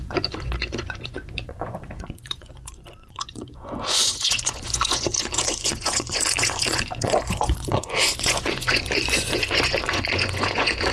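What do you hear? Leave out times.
Close-miked wet eating sounds of saucy Chapagetti black bean noodles being lifted, slurped and chewed.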